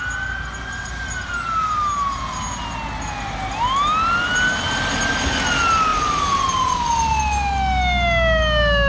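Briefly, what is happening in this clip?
Wailing sirens of approaching fire department vehicles, several sirens rising and falling out of step and growing steadily louder.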